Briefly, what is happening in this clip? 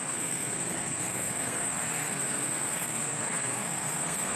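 Steady, high-pitched insect chorus trilling on one pitch over faint outdoor ambience.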